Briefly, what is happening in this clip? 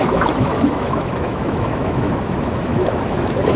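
Steady water noise of the sea at a harbour shore, with a few small clicks here and there.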